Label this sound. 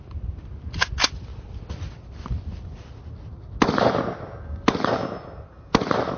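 rifle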